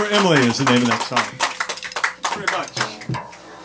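Small audience clapping, thinning out over a few seconds, while a man speaks a few words into a microphone near the start.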